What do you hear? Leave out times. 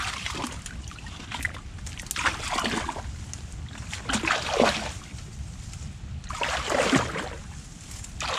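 Legs wading through shallow muddy water.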